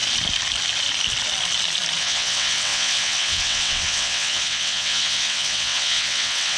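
King George whiting fillets and capsicum strips frying skin-side down in hot olive oil in a pan: a steady sizzle.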